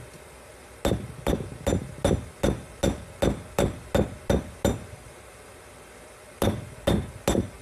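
Forging hammer striking red-hot car coil spring steel on a round steel-block anvil. It lands a run of about eleven blows at roughly two and a half a second, each with a short metallic ring, then three more after a brief pause.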